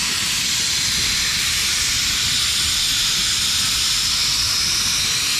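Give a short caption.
Small George England narrow-gauge steam locomotive blowing steam from its cylinder drain cocks.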